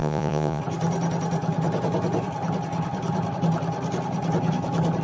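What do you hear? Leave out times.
Usha Janome Memory Craft 450E computerised embroidery machine starting up and stitching, set to 400 stitches a minute.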